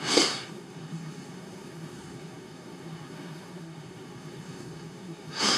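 Two short sharp breaths through the nose, one just after the start and one near the end, over a faint steady low hum.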